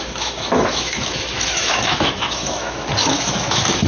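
Kittens scampering and batting small plastic toys about on a hardwood floor: irregular light taps, knocks and clatters.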